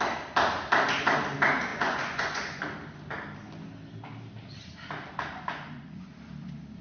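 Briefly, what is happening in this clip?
Table tennis ball clicking off rackets and the table in quick rallies.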